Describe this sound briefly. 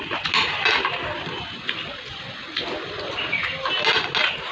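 Eating by hand from a ceramic plate: fingers mixing rice and curry on the plate, with a string of sharp clicks and clinks against the plate.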